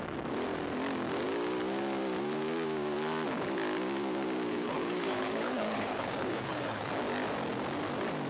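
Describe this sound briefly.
Yamaha YZ450F motocross bike's four-stroke single-cylinder engine being ridden hard, revving up and down over and over as the rider works the throttle and gears around the track.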